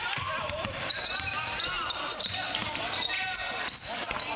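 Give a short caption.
Sounds of a basketball game in a gym: many voices of players and spectators calling out over one another, with a basketball bouncing and scattered sharp knocks echoing in the hall.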